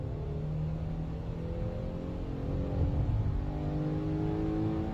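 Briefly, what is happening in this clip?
Ford Transit V6 engine under full-throttle acceleration, its pitch climbing through the gears.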